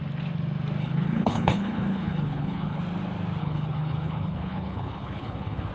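A motor vehicle engine running nearby, its low hum rising and falling as it passes. Two sharp clicks come about a second in.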